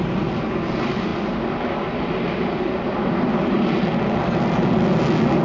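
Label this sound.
jet engine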